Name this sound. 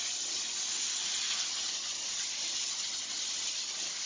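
steam locomotive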